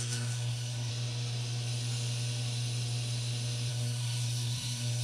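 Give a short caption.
Table saw running with a steady hum.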